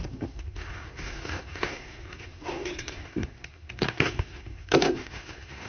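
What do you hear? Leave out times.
Plastic wrapping crinkling and rustling as it is handled, with a few sharper crackles and clicks.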